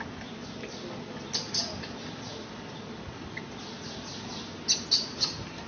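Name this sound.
animal calls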